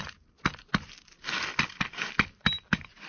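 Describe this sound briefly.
Rubber mallet knocking a lubricated Powerflex polyurethane insert into a Renault Clio 200 engine mount.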